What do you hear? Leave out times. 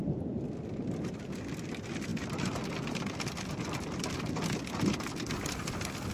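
Thunderstorm: a low rumble of thunder.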